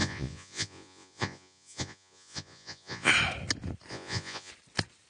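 A hand digging tool striking repeatedly into soil threaded with roots, one short knock roughly every half second, with a longer scrape of dirt about three seconds in.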